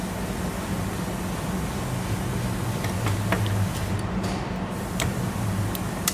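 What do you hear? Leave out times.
Steady low machine hum.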